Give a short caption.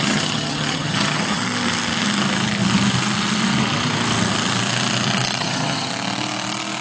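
Several demolition derby car engines revving hard together, their pitch rising and falling as the cars accelerate and push, with a few knocks of car bodies hitting each other.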